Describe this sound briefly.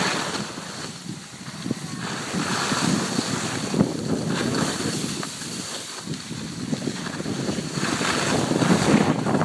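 Wind rushing over the microphone of a phone carried down a ski slope, mixed with skis sliding and scraping on snow.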